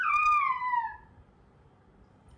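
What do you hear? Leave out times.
Poodle puppy left alone crying.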